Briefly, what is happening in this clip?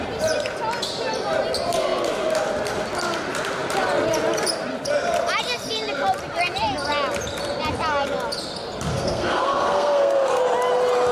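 Basketball dribbling on a hardwood gym floor, repeated bounces.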